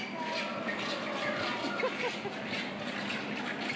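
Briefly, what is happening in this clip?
Water rushing over rocks in a penguin enclosure, a steady loud splashing, with faint voices in the background.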